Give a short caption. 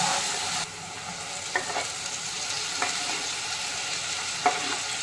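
Vegetable mixture sizzling as it fries in a nonstick kadhai, with a plastic spatula stirring it and scattered clicks and taps of the spatula against the pan.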